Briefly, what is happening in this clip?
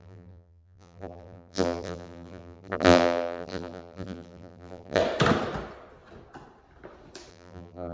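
Clear plastic packaging crinkling and rustling as it is handled and pulled open by hand.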